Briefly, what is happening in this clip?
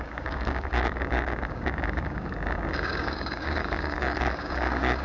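Riding noise from a 2020 Trek Dual Sport 4 hybrid bicycle on the move: a steady rushing rumble, with sharp clicks and knocks here and there.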